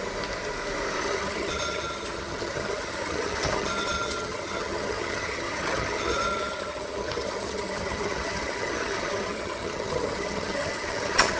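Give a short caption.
Electric hand mixer running steadily, its beaters churning a thick flour mixture in a stainless steel bowl.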